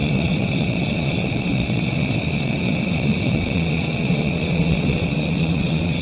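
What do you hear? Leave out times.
Steady outdoor ambience: a constant low hum over a rumbling noise.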